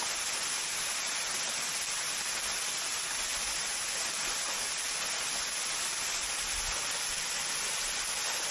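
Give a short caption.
Water pouring down a tall three-tiered waterfall, about 72 m high: a steady, even rush with no break.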